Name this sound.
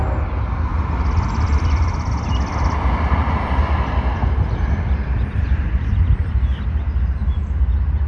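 train horn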